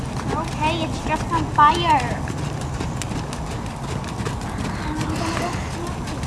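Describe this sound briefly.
Hoofbeats of several horses walking and trotting over a sand arena.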